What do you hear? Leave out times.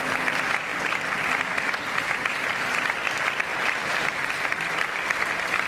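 Concert audience applauding steadily.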